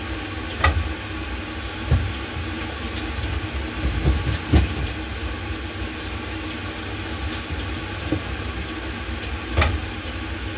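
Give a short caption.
Pots and utensils knocking a few times at a gas stove during cooking, over a steady low rumble and hum.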